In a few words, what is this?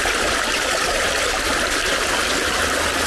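stream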